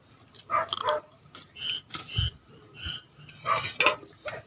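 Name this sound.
spoon and plate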